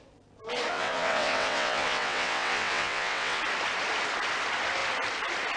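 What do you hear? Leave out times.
A table tennis ball clicks sharply off bat and table a handful of times.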